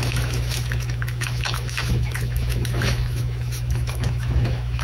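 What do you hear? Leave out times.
A cat chewing and eating watermelon from a dish: faint, irregular small clicks and bites.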